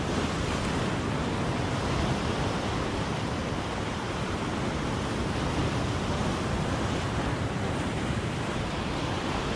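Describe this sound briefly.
Steady surf of sea waves breaking and washing over shoreline rocks.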